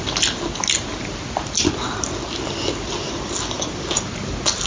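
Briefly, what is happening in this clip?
Close-miked chewing and mouth sounds of a person eating vegetable chowmein noodles, with many short, irregular clicks throughout.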